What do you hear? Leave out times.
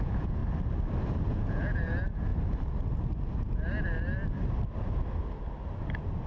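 Airflow buffeting the microphone of a camera flying under a paraglider, a loud steady low rumble, with brief faint warbling tones coming and going over it.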